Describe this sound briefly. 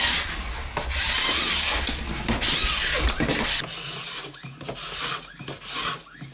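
A steel ski edge being sharpened by hand.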